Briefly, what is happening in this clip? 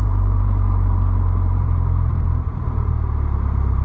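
2010 Ford Fusion's 2.5-litre four-cylinder engine running through a custom exhaust, heard at the tailpipes while driving.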